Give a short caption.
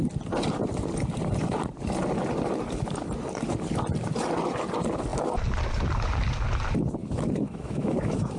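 Wind rushing over an action camera's microphone as a Vitus Sommet 29 full-suspension mountain bike descends a rocky trail fast: tyres rolling over loose stones and frequent clattering knocks from the bike on the rocks.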